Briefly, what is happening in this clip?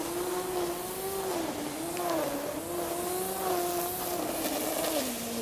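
Small two-stroke engine of a brush cutter (grass trimmer) running, its pitch wavering up and down as the throttle is worked, over a steady high hiss.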